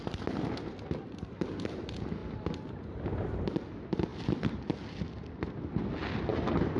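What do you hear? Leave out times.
Consumer fireworks going off continuously.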